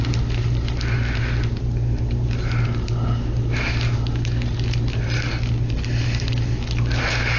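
Scattered small crackles and soft rubbing as a forearm presses and works into a large muscle knot beside the shoulder blade, over a steady low hum.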